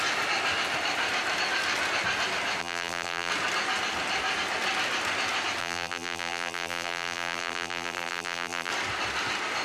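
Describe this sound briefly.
Model train freight cars (MTH O-gauge military flatcars) rolling past on the track, wheels clattering steadily over the rails.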